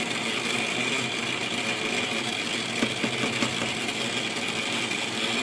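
Betar SGV-15 household water meter whirring loudly and steadily as water rushes through it to fill a water heater, its impeller spinning fast. A few light clicks come about three seconds in. The meter is new, but the owner takes the noise as a sign it will soon fail.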